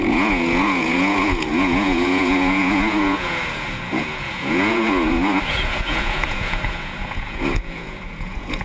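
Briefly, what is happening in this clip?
Honda CRF250R motocross bike's four-stroke single-cylinder engine revving hard.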